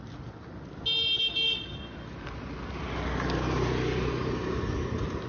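A vehicle horn beeps twice, a longer toot then a short a half, about a half seconds in. A motor scooter then passes close by, its engine and tyre noise swelling and fading away, loudest about three and a half seconds in.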